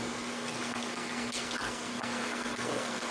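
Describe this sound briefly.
Pembroke Welsh corgi puppies eating dry kibble from a metal pan: scattered, irregular clicks and crunches of kibble and teeth against the pan.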